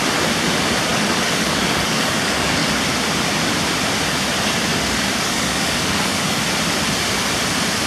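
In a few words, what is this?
stream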